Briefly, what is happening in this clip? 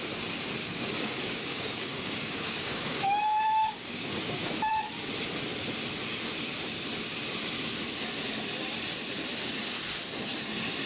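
Cab noise of GWR Hall class 4-6-0 No. 6990 Witherslack Hall under way, a steady rush and hiss of steam, wheels and wind.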